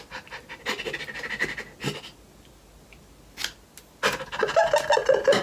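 Small scissors snipping and scraping through a paper cutout, then, about four seconds in, a man breathing hard and fast in short voiced pants.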